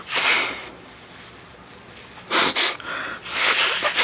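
Three short, forceful breaths through the nose, the one in the middle the loudest: a patient clearing a congested nose on request.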